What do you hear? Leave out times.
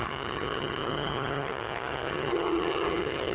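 Avro Vulcan XH558's four Rolls-Royce Olympus turbojets making their characteristic howl in a flypast: loud, steady jet noise.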